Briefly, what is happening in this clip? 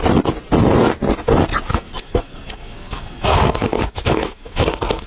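Chunks of freezer frost being bitten and chewed close to the microphone.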